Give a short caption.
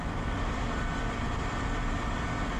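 Steady machinery rumble, like a running engine.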